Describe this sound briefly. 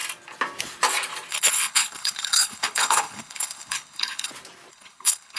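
Clicks, clanks and knocks of the metal parts of a Charnwood 10x7 planer thicknesser being handled as its jointer tables are lifted and its chip hood and dust hose are swung into place for thicknessing. There are two longer scraping noises.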